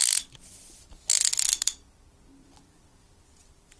Socket spanner being used
metal, ratchet, socket, spanner, wrench